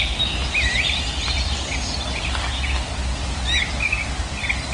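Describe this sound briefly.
Songbirds chirping and singing outdoors over a low, steady background rumble.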